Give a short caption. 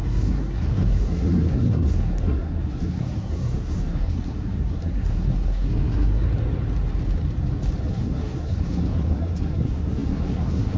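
Steady low rumble of a car driving slowly on wet pavement, heard from inside the cabin, with a few brief swells.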